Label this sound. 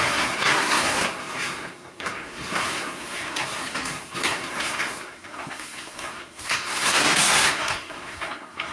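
paper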